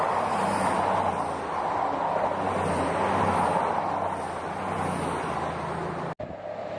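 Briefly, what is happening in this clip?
East Midlands Trains Class 222 Meridian diesel multiple unit passing with its diesel engines running steadily.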